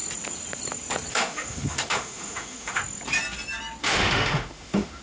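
An insect's steady high trill that stops about three seconds in, with scattered footsteps and knocks; then a loud rushing scrape about four seconds in and a sharp thump, fitting a house door being opened and shut on the way indoors.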